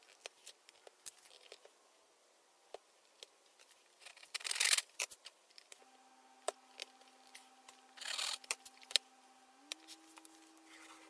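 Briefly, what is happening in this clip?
Delta benchtop belt sander running.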